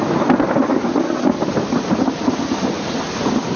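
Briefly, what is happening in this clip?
Storm: a loud, uneven low rumble of wind on the microphone and thunder.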